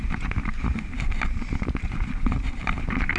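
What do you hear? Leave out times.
Mountain bike riding fast over a dirt singletrack: a steady rumble of tyres and frame with frequent sharp rattles and clicks from the bike as it goes over bumps.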